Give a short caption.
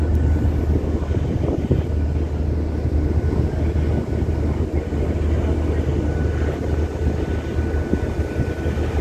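Steady low drone of a ship's engines on a river at night, with a wash of water and wind noise over it.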